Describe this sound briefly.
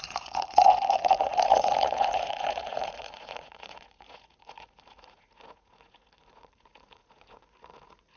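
Beer poured into an empty glass.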